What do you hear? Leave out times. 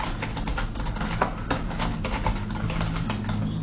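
Typing on a computer keyboard: an irregular run of keystroke clicks as a phrase is typed, over a low steady hum.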